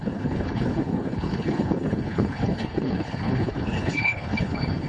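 Mil Mi-26 heavy transport helicopter running on the ground with its rotors turning: a dense, steady low rumble of turbine engines and rotor, with a faint high whine about four seconds in.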